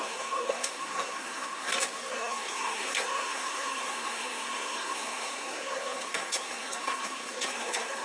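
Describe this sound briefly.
Hitachi hydraulic excavator running with a steady whine that sags briefly a few times under load.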